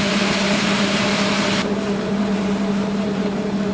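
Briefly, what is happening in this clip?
Concrete mixer truck running at a steady speed, a constant hum.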